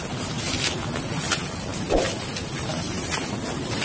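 Footsteps and leaves rustling as someone walks through dense undergrowth, a scatter of irregular brushing and crunching sounds over a steady hiss.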